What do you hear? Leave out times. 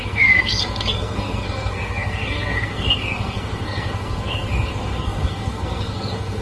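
Woodpecker drumming on a hollow wooden utility pole.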